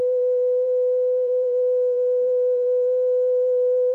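Steady sine test tone near 500 Hz played loud through car-audio mid-bass speakers, with a row of fainter overtones above it. The amplifier is driven hard by the tone while its output voltage is measured to set the mid-bass limiter.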